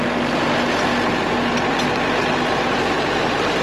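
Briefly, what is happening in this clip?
Komatsu PC78US compact crawler excavator's diesel engine running steadily, a constant hum with a few scattered clicks.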